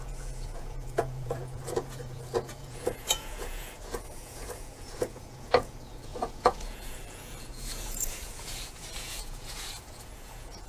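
Handling noises as a spiral-cut oak workpiece is released from a CNC rotary axis: the tailstock handwheel being wound back, with scattered clicks and knocks of metal and wood. The sharpest click comes about eight seconds in. A steady low hum runs underneath.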